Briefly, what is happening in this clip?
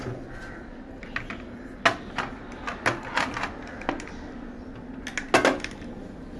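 12-gauge shotgun shells being handled and set upright on a metal tray: irregular clicks and clinks of shells against the tray and against each other, with a few louder knocks.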